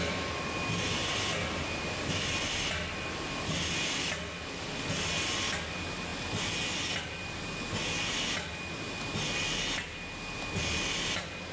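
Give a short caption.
Tamprinter TAM ZP automatic roll-to-roll flat screen printing machine running through its print cycle.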